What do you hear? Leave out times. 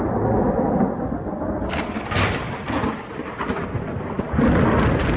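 Thunder rumbling low and heavy.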